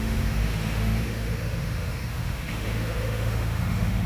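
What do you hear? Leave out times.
Heavy diesel earthmoving machinery running steadily at a low rumble.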